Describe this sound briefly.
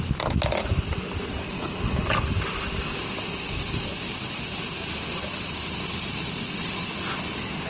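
A steady, high-pitched insect drone. A few short clicks and knocks come through it.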